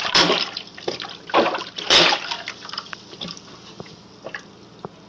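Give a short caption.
Rubber cup plunger pumping in a clogged kitchen sink bowl full of standing water.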